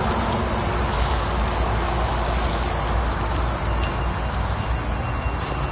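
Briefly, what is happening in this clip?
Insects chirring in a fast, even pulse.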